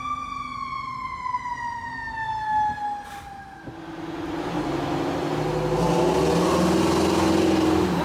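Fire engine siren on a falling tone as the truck passes. Then comes a loud, low, steady sound from the ladder truck pulling out of its bay, and near the end a siren starting to wind up.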